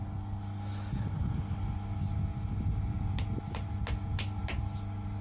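Motor-driven potter's wheel running with a steady hum while wet clay is worked on the turning wheelhead. Partway through come five sharp clicks in quick succession, about three a second.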